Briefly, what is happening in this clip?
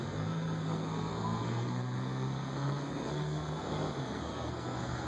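Fire department ladder truck's diesel engine idling steadily.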